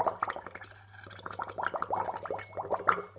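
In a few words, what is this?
bubbles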